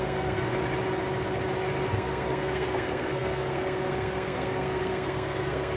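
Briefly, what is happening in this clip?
iRobot Roomba 618 robot vacuum running, a steady motor hum of its vacuum fan and brushes with a few constant tones, heard from on board the robot.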